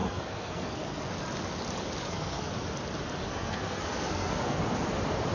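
Steady rushing noise of Pacific surf mixed with wind, growing a little louder about four seconds in.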